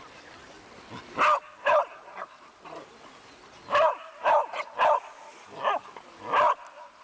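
A mixed-breed dog barking: about seven short barks, a pair and then a quicker run of five.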